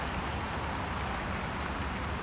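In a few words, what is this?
traffic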